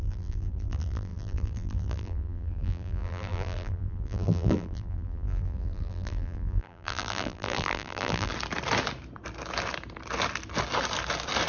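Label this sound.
handling noise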